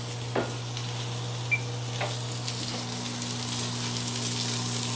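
Steak sizzling on a hot grill as it sears, a steady hiss with a few faint ticks and a steady low hum underneath.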